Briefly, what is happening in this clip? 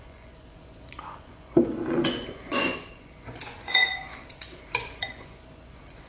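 Metal spoon and utensils clinking and tapping against a ceramic bowl while a bowl of grilled beef is dressed with sauce and topped with rice noodles: scattered single clinks, some ringing briefly.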